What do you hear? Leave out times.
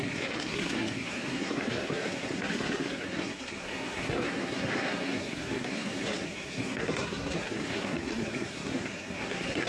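Norco Sight mountain bike riding fast down a rough trail: steady tyre and drivetrain noise over dirt, broken by frequent sharp rattles and knocks as it hits roots and rocks.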